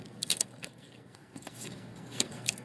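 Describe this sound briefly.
Handling noise on a phone's microphone: irregular rustling and scraping with scattered sharp clicks, over a faint steady low hum.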